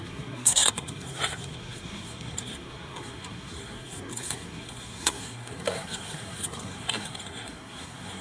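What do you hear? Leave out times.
Small clicks, rattles and scrapes of hands working wiring and plastic cable ties under a car's dashboard.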